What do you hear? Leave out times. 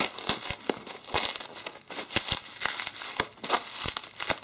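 Bubble wrap and taped paper wrapping crinkling and crackling as hands twist and pull at it to unwrap a small parcel.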